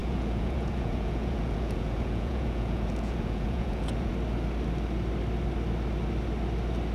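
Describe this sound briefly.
Parked fire truck's diesel engine idling, a steady, unbroken low rumble.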